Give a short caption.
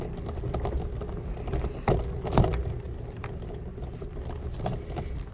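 Gravel bike running over a rough track.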